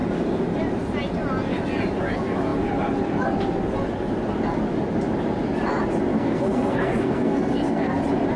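Steady running noise inside an ION light rail car (a Bombardier Flexity Freedom) in motion on its line, a continuous low rumble that grows slightly louder about halfway through.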